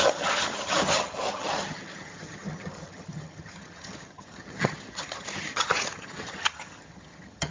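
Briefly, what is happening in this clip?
Pin nailer driving pin nails to anchor a glued strip of bent lamination against a curved skirt board.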